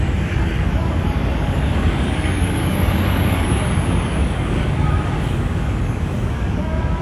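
Steady hum of city traffic, a low rumble of cars and buses on the surrounding Midtown streets. A faint high whine rises and falls near the middle.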